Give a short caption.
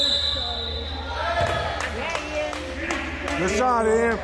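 Basketball game in a gym: a ball bouncing on the hardwood floor and players' and spectators' voices echoing in the hall, with a steady low hum beneath.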